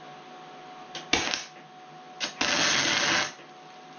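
MIG welder tacking steel: short bursts of the arc about a second and a half and one and a half seconds in, then a longer one of under a second about two and a half seconds in. The welding was done with the shielding gas forgotten.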